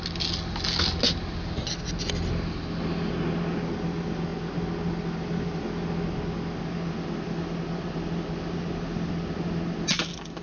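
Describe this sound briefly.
Daisy Powerline 340 spring-air BB pistol firing, each shot a sharp snap, with the clicks of its slide being pulled back to cock it between shots.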